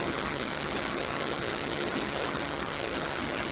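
River water rushing over rocks in shallow rapids, a steady, even rush.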